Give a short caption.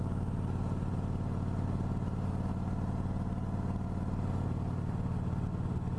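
Motorcycle engine running steadily at an even cruising speed, a loud, constant low drone with no change in pitch.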